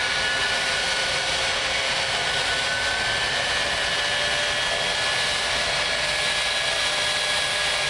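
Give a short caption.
Jet car's jet engine running in place.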